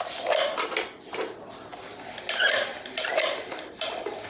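Plastic toy stuffing machine being turned by hand, its mechanism giving about five irregular plastic clicks and rattles as the fluff is fed into the bear.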